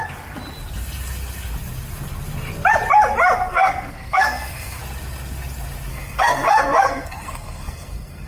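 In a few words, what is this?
dog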